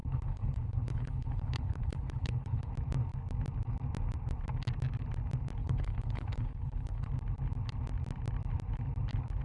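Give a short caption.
Wind buffeting the microphone of a Garmin VIRB action camera on a moving road bicycle, heard as a steady low rumble mixed with road noise. Scattered sharp clicks and knocks run through it.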